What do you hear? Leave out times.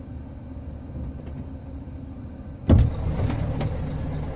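Truck engine idling, left running for the air conditioning.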